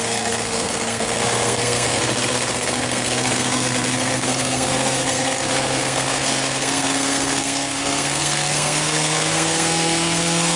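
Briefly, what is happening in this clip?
ROTO 170 cc horizontally opposed four-cylinder four-stroke model aircraft engine running on a test bench, driving a 30 x 12 wooden propeller.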